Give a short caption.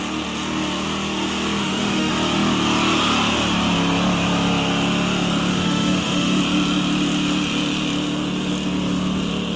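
Modified 4x4 pickup truck's engine held at high revs under full load while towing, its tyres spinning and digging in loose dirt.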